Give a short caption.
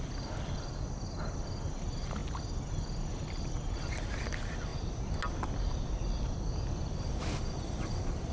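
Insects chirping.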